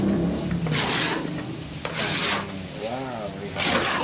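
A long wooden paddle scraping and stirring a thick, sticky coconut-and-sugar wajit mixture around a large metal wok, in about three strokes a little over a second apart.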